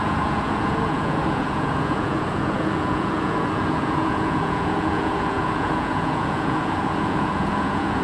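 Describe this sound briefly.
Santiago Metro NS16 rubber-tyred metro train running through a tunnel, heard from inside the driver's cab: a steady running rumble with a few held tones from the train's drive.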